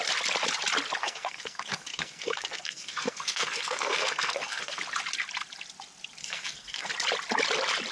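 Water sloshing, dripping and splashing in an ice-fishing hole as a hand works in it to bring up a hooked fish, with many small irregular clicks and splashes that ease off for a moment about five and a half seconds in.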